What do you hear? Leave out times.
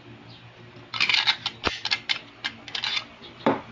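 Metallic clicks and clatter of a Rock Island Armory 1911 pistol being handled as a magazine is pushed into the frame's magazine well.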